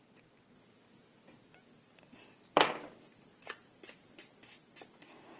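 A small paintbrush brushing melted candle wax onto a folded paper boat: a sharp tap about three seconds in, then a run of short, scratchy brush strokes on the stiff paper.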